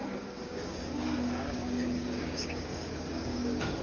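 A low, steady drone from the band's stage rig: a deep hum comes in under a second in and a held pitched note sits above it, over the noise of the crowd.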